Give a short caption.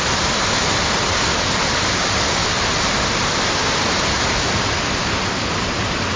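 Whitewater rapids rushing over and between granite boulders: a dense, steady roar of churning river water.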